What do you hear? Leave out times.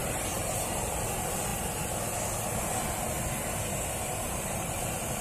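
Gas blowtorch burning steadily without a break while its flame singes a pig's head.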